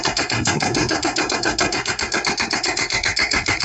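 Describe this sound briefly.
Excavator-mounted hydraulic rock breaker hammering rock in rapid, even blows.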